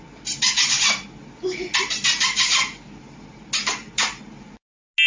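Three bursts of raspy, scratchy noise, then a bright chime strikes near the end and rings on.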